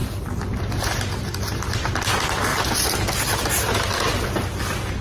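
Brown paper packaging being unwrapped by hand: rapid, irregular rustling and crinkling of paper, with louder crackles about two to three seconds in.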